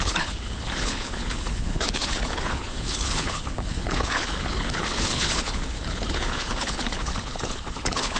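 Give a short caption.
Mountain bike going down a rough trail: wind rushing over the microphone, with the bike rattling and many sharp knocks as it goes over bumps.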